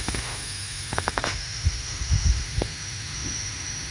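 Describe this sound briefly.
Steady outdoor background.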